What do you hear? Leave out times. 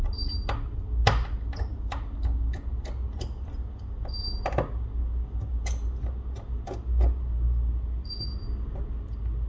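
Small tools clicking and tapping on phone parts during a repair, irregular sharp clicks over a low rumble.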